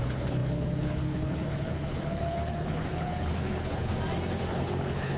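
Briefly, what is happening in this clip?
City bus engine and drivetrain running as the bus drives, heard from inside the cabin.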